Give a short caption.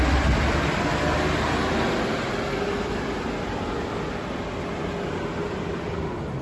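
2003 JCB 3CX backhoe loader's four-cylinder diesel engine running as the machine drives past.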